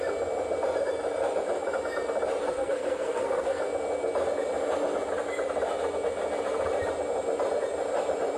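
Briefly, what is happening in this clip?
Electric hydraulic pump of a 1/14-scale Kabolite 970 RC excavator running steadily, with a hiss, as the boom and bucket are worked.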